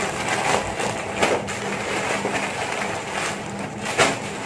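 Plastic courier mailer rustling and crinkling as it is torn open by hand, with a sharper crackle shortly before the end.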